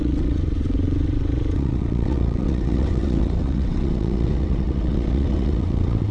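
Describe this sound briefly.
Motorcycle engine running steadily while being ridden, its note shifting up and down with the throttle.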